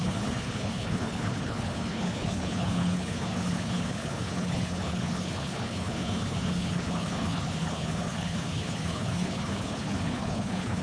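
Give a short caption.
Terex RH170 front shovel excavator running steadily under load through its dig-and-dump cycle: a deep, continuous engine hum that rises and falls slightly in pitch.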